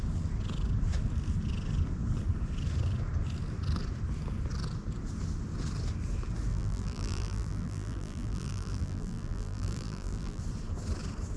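Cat purring steadily, a continuous low rumble, while it is stroked on the head and chin.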